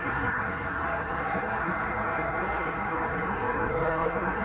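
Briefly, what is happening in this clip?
Electric motor of a powered RV patio awning running as the awning rolls out, a steady even hum.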